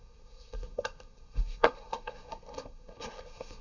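A stack of thick trading cards handled and set down on a table: light sliding and rustling with a few sharp taps and clicks.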